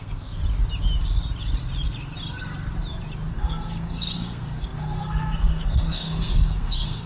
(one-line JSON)
{"title": "Stonės g, Mazūriškės, Lithuania - birds in nature", "date": "2020-05-02 13:08:00", "description": "birds, nature, filed sound, back yard", "latitude": "55.77", "longitude": "21.19", "altitude": "17", "timezone": "Europe/Vilnius"}